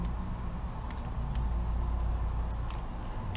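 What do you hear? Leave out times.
Balisong (butterfly knife) being flipped: quick, irregular clicks as its handles swing open and shut around the blade. A steady low rumble runs underneath.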